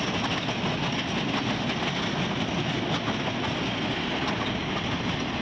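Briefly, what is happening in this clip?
Freight cars rolling past on the rails close by, a steady rumble of wheels on track.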